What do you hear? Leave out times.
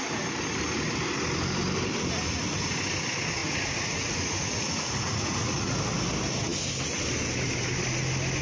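Busy road traffic: scooter, motorcycle and bus engines running and passing in a steady noisy wash.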